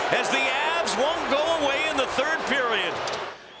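A man's voice talking, as in broadcast hockey commentary, with a short hiss just before the end after a brief lull.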